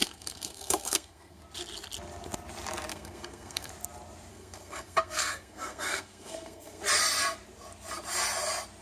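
Plastic wrapping rustling and scraping against a steel basketball pole tube as the top pole is slid out of the middle pole, with irregular rubs and knocks and two longer scrapes in the second half.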